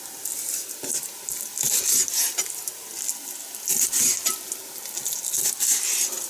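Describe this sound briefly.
Kitchen knife slicing raw chicken thigh on a plastic cutting board.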